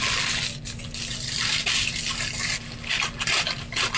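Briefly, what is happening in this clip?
Plastic crinkling and rustling with a few light clicks as a plastic piping bag is handled and filled with white resin.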